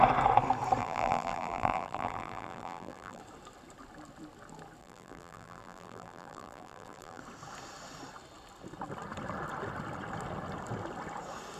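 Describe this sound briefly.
Muffled underwater noise picked up through a camera's dive housing.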